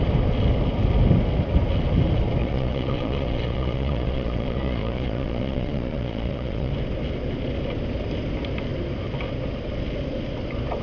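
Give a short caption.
Wind buffeting the microphone and tyre and road rumble from a bicycle riding in city traffic, with car engines running close by.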